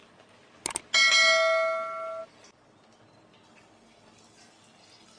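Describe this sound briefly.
A few knocks on a metal cooking pot.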